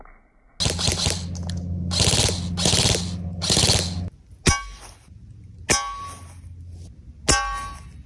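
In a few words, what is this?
gunshots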